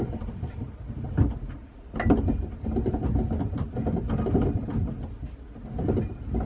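Sailboat rudder stock and steering arm clunking as the wheel is turned: repeated dull clunks, 'dudumph, dudumph', over a low rumble.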